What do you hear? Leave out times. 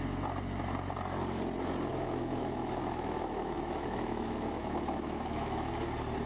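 Large whole-tree chipper running steadily under load while trees are fed into it, a deep continuous diesel engine drone with the rush of wood being chipped over it.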